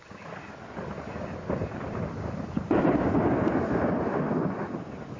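Thunder from a severe thunderstorm: a rolling rumble that builds, breaks into its loudest peal about two and a half seconds in, and fades toward the end.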